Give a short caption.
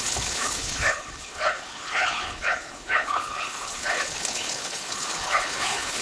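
Quail eggs and meat sizzling in a wide skillet on a grill, a steady hiss.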